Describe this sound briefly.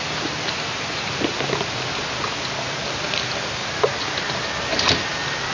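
Steady even hiss.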